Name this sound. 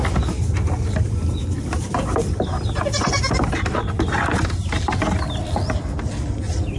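goat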